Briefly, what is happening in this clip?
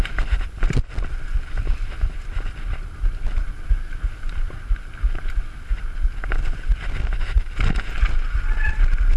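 Mountain bike ridden fast down a rough dirt trail: a steady low wind rumble on the microphone, with frequent clicks, knocks and rattles as the bike jolts over the bumpy ground.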